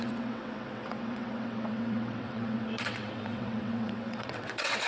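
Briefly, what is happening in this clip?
A few sharp, scattered clicks and knocks, one of them a close pair, over a faint low steady hum.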